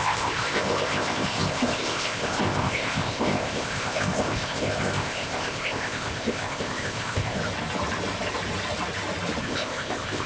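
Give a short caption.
Running water, a steady unbroken gushing rush.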